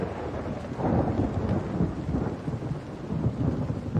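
Rain falling with low rumbles of thunder: a dense, crackling hiss over a deep rumble, a little louder from about a second in.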